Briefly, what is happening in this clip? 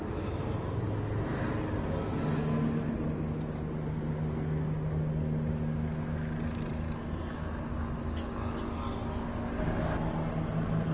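Bell 429 GlobalRanger twin-turbine helicopter hovering and moving low over the ground, giving a steady rotor and engine drone with a steady low hum.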